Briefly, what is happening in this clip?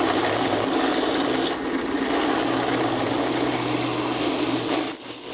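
Drill press running steadily while its bit bores a series of holes into a wooden block.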